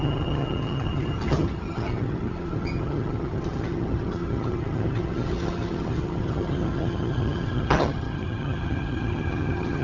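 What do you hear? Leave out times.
Singapore MRT Thomson-East Coast Line train running, heard from inside the carriage.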